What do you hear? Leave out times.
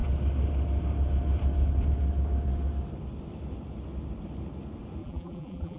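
Steady low drone of a passing river barge's engine.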